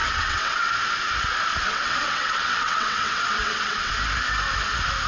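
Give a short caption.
Steady indoor waterpark ambience: a continuous wash of distant echoing voices mixed with running and splashing water.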